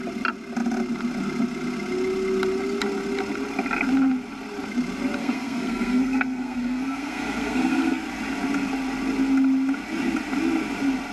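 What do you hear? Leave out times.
Toyota Hilux 3.0 turbo-diesel engine and driveline labouring at low speed while the truck crawls over rough ground, heard from under the chassis.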